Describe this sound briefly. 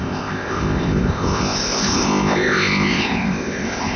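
Small motorcycles riding past on a wet street, their engines running.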